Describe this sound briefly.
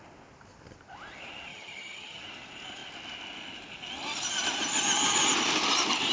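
Radio-controlled monster truck driving over a dirt yard, with loud surges of motor and tyre noise as it speeds about.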